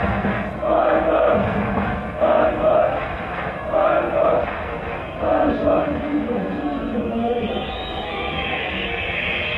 Maribor, near Kalvarija - distant sounds from the soccer arena
the sounds from a match in Maribor stadium, heard on the hills near Kalvarija chapel.
(SD702, Audio Technica BP4025)